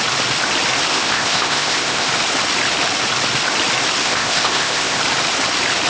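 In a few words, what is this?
hiss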